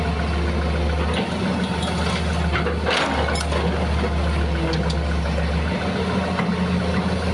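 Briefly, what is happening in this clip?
Hitachi hydraulic excavator's diesel engine running steadily as it digs and swings, its low hum swelling and easing several times.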